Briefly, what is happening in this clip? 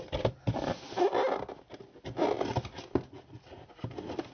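Cardboard shipping box being worked open by hand: repeated scraping, rustling and clicks.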